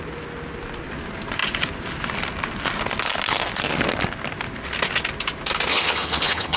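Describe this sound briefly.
Paper packaging crinkling and tearing in irregular bursts as it is opened by hand. After a sharp click, a portable butane cassette stove's burner hisses steadily.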